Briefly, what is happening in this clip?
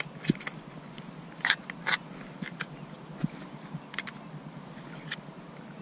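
Dry reed stems crackling and rustling as a hunter shifts among them and handles his shotgun.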